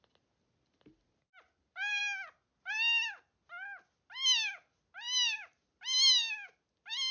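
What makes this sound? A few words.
kitten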